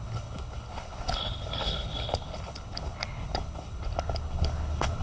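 Light plastic clicks and knocks from a handheld stick vacuum being handled on a tile floor, with one sharp click about five seconds in, over a faint low hum. The vacuum's motor is not running.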